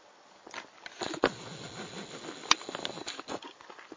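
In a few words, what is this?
footsteps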